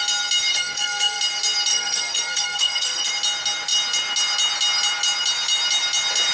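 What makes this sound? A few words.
freight train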